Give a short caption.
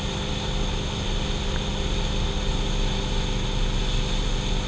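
Towing boat's engine running at a steady speed, a constant drone with water rushing from the wake.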